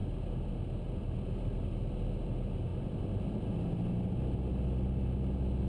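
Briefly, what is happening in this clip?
Piper Archer III's four-cylinder Lycoming engine and propeller running loudly, heard inside the cockpit over steady airflow noise. The engine note shifts several times as power is adjusted on a short-field approach.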